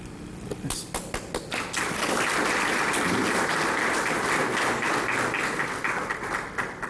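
Audience applauding: a few lone claps at first, swelling into steady applause that thins out to scattered claps and dies away near the end.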